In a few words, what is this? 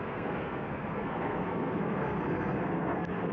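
jet aircraft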